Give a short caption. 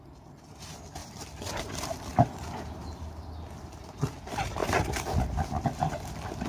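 A dog running and spinning on grass and fallen leaves: irregular thuds and scuffs of its paws.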